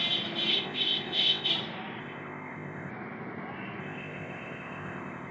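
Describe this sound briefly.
Steady traffic noise with vehicle horns sounding over it.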